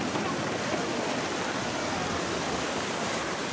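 Steady rushing of water in a river rafting ride's flume and channel, churned by a round raft boat sliding through.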